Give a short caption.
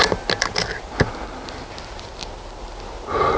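Shots from a moderated Daystate Huntsman .177 PCP air rifle.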